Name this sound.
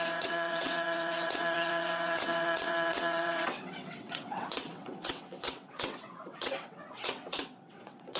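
nail gun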